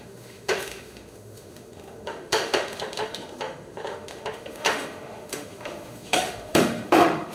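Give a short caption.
A plastic syringe knocking and clinking against the inside of a glass beaker in irregular taps, with a few short glassy pings.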